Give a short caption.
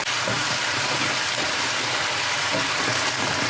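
Jjajang sauce (vegetables in oil with chunjang black bean paste) sizzling steadily as it is stir-fried in a pan, with occasional clicks of the stirring utensil against the pan.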